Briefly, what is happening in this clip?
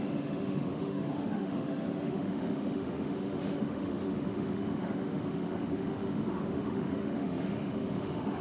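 Cabin sound of a 2009 Orion VII NG diesel-electric hybrid city bus: a steady running hum from the drive.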